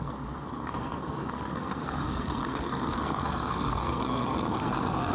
Soundscapes > Urban
voice 14-11-2025 3 car
Car, CarInTampere, vehicle